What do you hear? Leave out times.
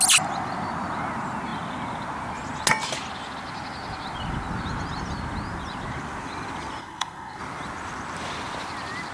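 Two short bursts of high squeaking, made by the hunter to get a feeding rabbit to lift its head.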